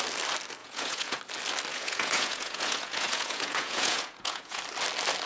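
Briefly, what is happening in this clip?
Plastic packaging crinkling and rustling as a grey plastic courier mailer and a clear plastic bag are handled and pulled open, with frequent louder crackles.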